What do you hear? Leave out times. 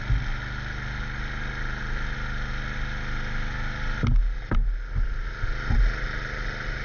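Briggs & Stratton lawn mower engine running steadily under load, driving the propeller of a homemade pontoon boat, with water churning in its wash.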